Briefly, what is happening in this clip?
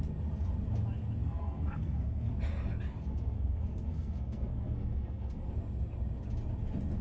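Streetcar running along its track, heard from inside the car: a steady low rumble of wheels and motors with scattered light clicks.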